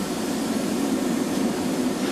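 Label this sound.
machining center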